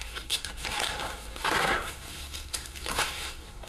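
Scissors snipping the binding on a bubble-wrap parcel and the plastic bubble wrap crinkling and rustling as it is handled open, with one louder rustle a little under two seconds in.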